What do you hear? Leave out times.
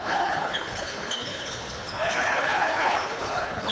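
Basketball game sounds in a reverberant gym: the ball bouncing on the hardwood floor, sneakers squeaking and players and spectators calling out.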